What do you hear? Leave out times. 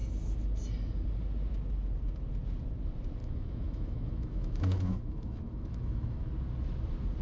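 Steady low road and engine rumble heard from inside a car driving on a highway.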